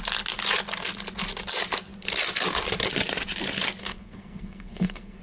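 Foil trading-card pack being torn open and crinkled by hand, a dense crackling that is loudest about two seconds in, then dies down for the last second and a half.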